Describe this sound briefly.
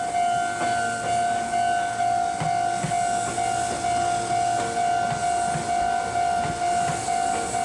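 Japanese level-crossing warning bell ringing in a steady, evenly repeated two-tone clang.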